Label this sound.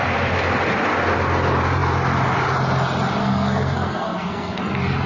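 traffic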